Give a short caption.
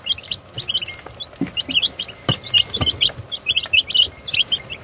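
Baby chicks peeping continuously: many short, high chirps in quick, overlapping runs.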